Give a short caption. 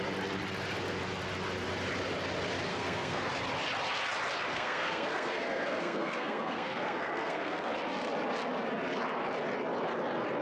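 Yakovlev Yak-130 jet trainer's twin turbofan engines at high power as it flies a display overhead. The loud jet noise sweeps down in pitch as the aircraft passes and shifts continuously as it manoeuvres.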